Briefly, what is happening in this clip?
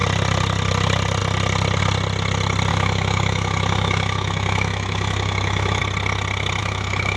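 Swaraj 744 XT tractor's diesel engine running steadily under load while pulling a rotavator through the soil.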